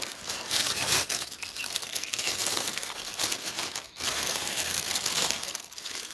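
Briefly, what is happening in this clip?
Clear plastic bag rustling and crinkling, with white foam packing pulled away, as an amplifier is unpacked. The rustling comes in irregular bouts.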